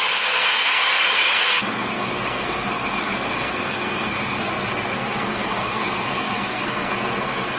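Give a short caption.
Wood lathe spinning while a turning tool cuts and reshapes the top of an epoxy resin and wood lid, a scraping cutting sound, played back sped up. The sound changes abruptly at several cuts in the footage.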